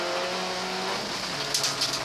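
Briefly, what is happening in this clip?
1600 cc class rallycross car heard from inside the cabin, its engine revving up through the gears and falling back at each shift and corner.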